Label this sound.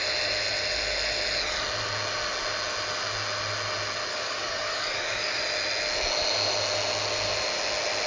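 angle grinder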